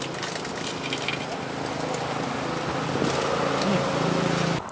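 Crackling crunches of crispy fried chicken being bitten and chewed, over steady roadside traffic noise with a vehicle engine growing louder. The sound drops suddenly near the end.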